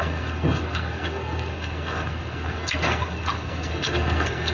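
Close-miked chewing of crispy breaded chicken katsu: scattered crunches and wet mouth clicks, with one sharper crunch about three seconds in.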